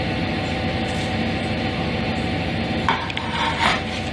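Serving tongs and a dinner plate knocking as salad is served onto the plate and the plate is set down: two sharp clinks about three seconds in, over a steady background hum.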